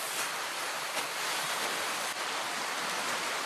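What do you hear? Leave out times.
Steady wash of sea waves breaking against a rocky shore.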